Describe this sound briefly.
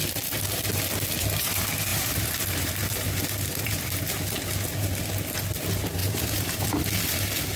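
Crepe-wrapped cabbage parcels sizzling gently in oil in a frying pan: a soft, continuous crackle of small pops.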